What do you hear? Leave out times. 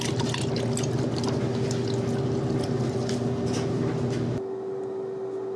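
Bathroom faucet running while a German Shorthaired Pointer laps water straight from the stream, with quick wet splashes and clicks.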